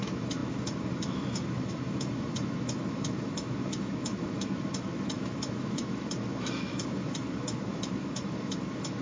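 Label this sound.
car flasher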